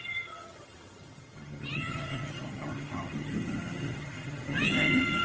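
A cat meowing three times, each call rising and then falling in pitch; the first is soft and the last is the loudest. A low, steady drone runs underneath from about one and a half seconds in and stops with the last meow.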